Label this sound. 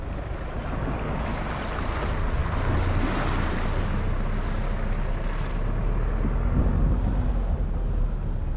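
wind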